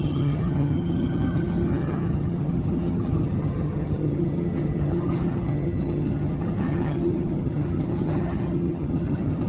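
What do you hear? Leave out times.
Double-stack container cars of a CSX intermodal freight train rolling past: a steady rumble of steel wheels on rail, with short high-pitched wheel squeals here and there.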